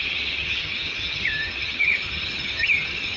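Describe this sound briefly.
Forest ambience: a steady high hiss with a thin continuous insect whine, and many short high bird chirps and call notes scattered throughout.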